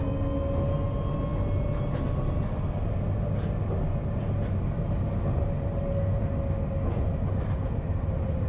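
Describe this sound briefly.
Alstom Citadis low-floor electric tram running, with a steady low rumble. Over it.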